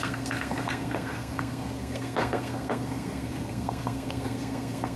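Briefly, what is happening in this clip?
Baby being spoon-fed: scattered small clicks and taps of a spoon against a plastic bowl and tray, mixed with wet mouth sounds as the baby chews and mouths the spoon.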